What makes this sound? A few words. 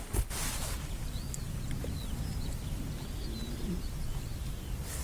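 bird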